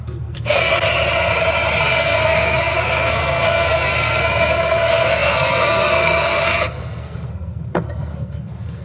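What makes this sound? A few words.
coffee grinder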